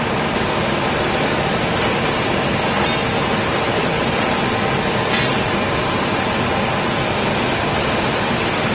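Steady roar of a coal-fired boiler furnace burning with its firedoor open, with two brief scraping sounds about three and five and a half seconds in.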